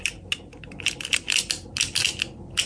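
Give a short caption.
Rapid clusters of small clicks and crackles as a soft rubbery snap-on dress is pulled off a small plastic princess doll, the plastic rubbing and popping off the doll's body.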